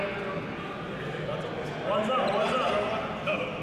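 Overlapping voices of a group of men chatting and calling out, with no single clear speaker; the voices get louder about two seconds in.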